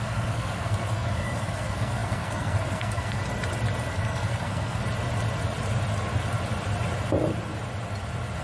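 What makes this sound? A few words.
hum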